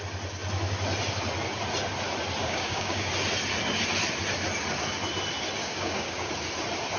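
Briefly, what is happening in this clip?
Passenger train passing close by.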